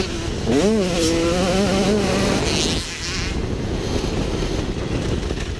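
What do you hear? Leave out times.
KTM 125cc two-stroke motocross engine ridden hard, its pitch rising and falling as the rider works the throttle and gears.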